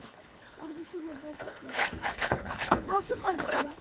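A shovel scraping and knocking as wet cement mortar is scooped from a wooden farm trailer: a quick run of sharp scrapes and knocks about halfway through, with voices around it.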